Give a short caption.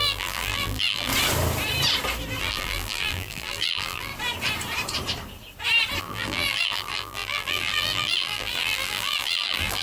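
Aviary zebra finches calling, a near-continuous chatter of short, repeated nasal beeps in quick runs.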